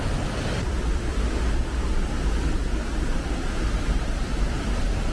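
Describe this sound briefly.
Steady, loud roar of the Iguaçu Falls' plunging water.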